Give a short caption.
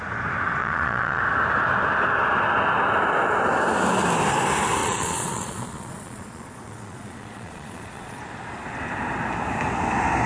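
A vehicle passes close by.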